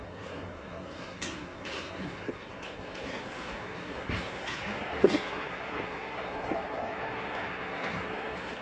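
Road traffic going by, a swell of tyre and engine noise that builds through the middle and fades near the end. Scattered light clicks and knocks sound over it, the sharpest about five seconds in.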